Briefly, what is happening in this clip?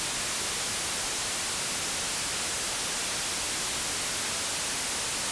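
Loud, even static hiss that never changes, covering every other sound; no ball bounces or voices come through.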